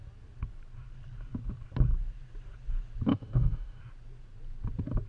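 Water lapping against the hull of a small metal fishing boat over a low steady rumble, with several irregular sharp knocks.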